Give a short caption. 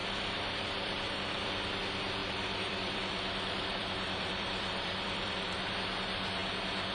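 Steady in-flight drone of a Dyke Delta's Mazda rotary engine and propeller, heard through the cockpit intercom: a dense hiss with a constant low hum running through it.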